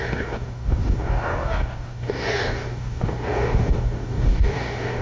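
A woman breathing audibly through a set of calf raises with shoulder shrugs, a soft breath about once a second as she catches her breath after a burst of cardio, with a few faint low knocks.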